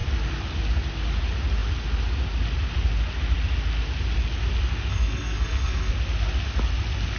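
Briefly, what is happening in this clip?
Napa Valley Wine Train, a diesel-hauled passenger train, running past.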